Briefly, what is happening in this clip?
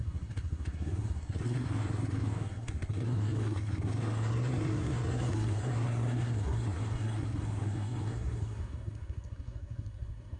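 Four-wheeler (ATV) engine running under way across rough grass.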